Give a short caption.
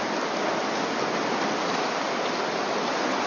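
Steady rain falling: an even, dense hiss that holds at the same level throughout.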